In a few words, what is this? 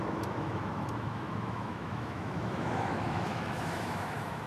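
vehicle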